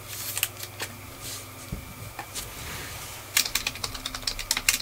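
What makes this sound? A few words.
computer keyboard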